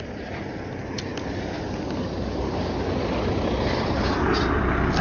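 A lorry passing close by on the road, its tyre and engine noise growing steadily louder and peaking near the end.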